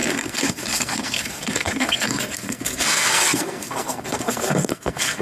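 A cardboard retail box being opened and handled, with scattered clicks and taps. About three seconds in, a half-second sliding rustle as a metal storage case is drawn out of the box, then a sharp knock near the end.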